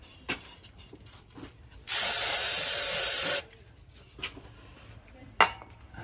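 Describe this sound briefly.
A car door shutting with one loud knock.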